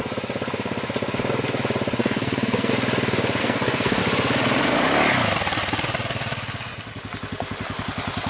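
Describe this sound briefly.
Dual-sport motorcycle engine running as the bike rides through a shallow stream, water splashing.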